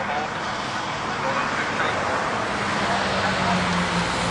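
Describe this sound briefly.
An engine running over a steady rushing noise.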